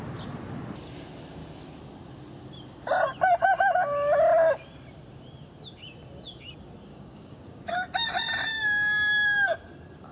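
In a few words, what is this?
rooster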